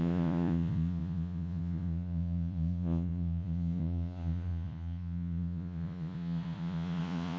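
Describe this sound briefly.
Mitsubishi Lancer CE's four-cylinder engine running through a cannon-style exhaust with the resonator deleted. The car accelerates hard past the listener several times, its pitch climbing with the revs and dropping back at each gear change.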